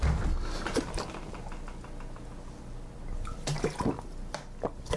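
Plastic water bottle taken from a refrigerator and handled, with scattered short clicks and knocks.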